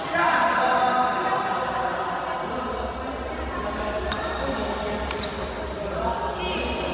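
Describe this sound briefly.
Badminton rally: rackets repeatedly striking a shuttlecock in sharp, irregular hits, with voices in the background of a large hall.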